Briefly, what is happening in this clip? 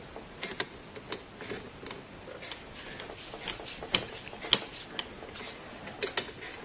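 Irregular light clicks and ticks of a hand screwdriver turning a small screw that fixes a wire clamp on a refrigerator compressor.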